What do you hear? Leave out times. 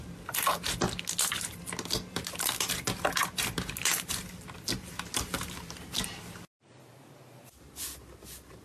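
Slime being handled by hand.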